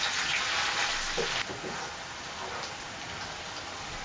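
Chopped onion sizzling in hot vegetable oil in a frying pan, stirred with a plastic spatula. The sizzle drops suddenly to a quieter, steadier hiss about one and a half seconds in.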